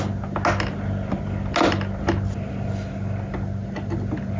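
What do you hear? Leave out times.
Sharp plastic clicks and taps from small trim pieces being pressed and snapped onto the hard plastic body shell of a 1/16-scale RC Toyota Land Cruiser 80, about ten in all.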